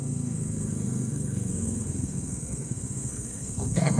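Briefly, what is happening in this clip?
Small motorcycle passing by.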